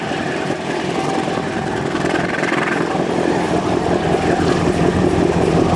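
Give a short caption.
CC 203 diesel-electric locomotive's engine working hard as it pulls away from a station and approaches, growing steadily louder while pouring out thick black smoke.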